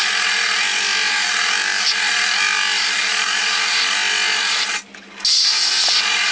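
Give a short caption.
Wood lathe spinning a wood-and-resin vase while a hollowing tool cuts inside it: a faint steady cutting hiss over a low hum, with two brief dropouts.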